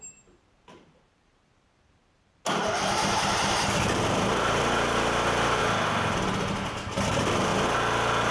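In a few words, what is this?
lawn mower engine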